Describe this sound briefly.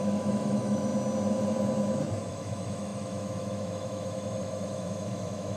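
Emco PC Mill 50 CNC mill running programmed axis moves: its drive motors give a steady pitched hum and whine.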